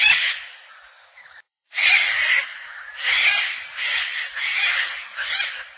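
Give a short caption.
Gang-gang cockatoo giving harsh, scratchy calls in quick succession, at times running together into long unbroken stretches.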